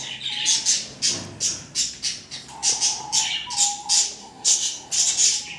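Birds squawking and chirping in quick succession: many short, sharp, high calls, several a second, with a few faint held notes in the middle.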